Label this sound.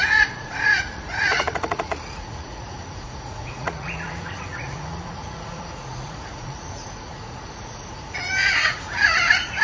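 junglefowl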